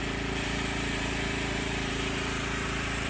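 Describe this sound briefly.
Toro zero-turn mower's engine running steadily while the sprayer is pressurised.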